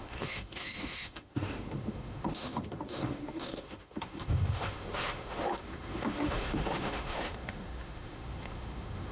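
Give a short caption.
Plastic door-pillar trim in a van being worked loose and handled.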